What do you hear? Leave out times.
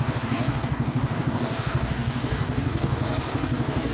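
Homemade engine-driven circular saw ripping logs lengthwise: the engine runs steadily with a fast, even beat, and the high hiss of the blade in the wood comes and goes several times as the logs are fed through.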